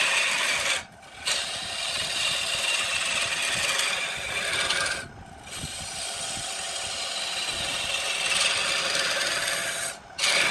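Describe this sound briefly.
A turning gouge cutting into spinning wood on a lathe.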